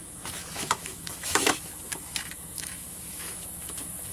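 Dock line being worked around a metal deck cleat on a boat's gunwale: a scattering of small clicks and knocks from rope and cleat, over a steady low hum.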